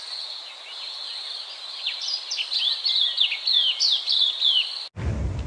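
Birds chirping: short high calls that fall in pitch, repeating several times from about two seconds in, over a steady high-pitched drone. It all cuts off suddenly about five seconds in.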